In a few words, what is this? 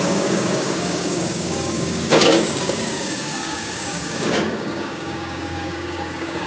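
RC model loader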